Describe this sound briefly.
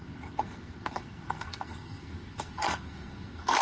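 Walther PDP pistol drawn from and pushed back into a rigid molded plastic holster by hand.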